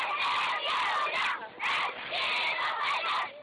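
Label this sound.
crowd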